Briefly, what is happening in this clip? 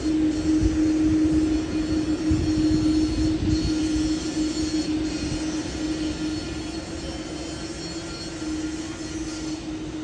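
Boeing 777-300ER's twin GE90-115B jet engines at takeoff thrust during the takeoff roll, heard from beside the runway as a steady drone with a constant hum.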